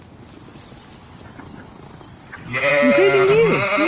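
A Zwartbles ewe bleating once, a loud quavering call starting about two and a half seconds in and lasting about a second and a half.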